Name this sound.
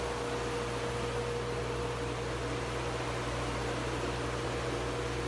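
generator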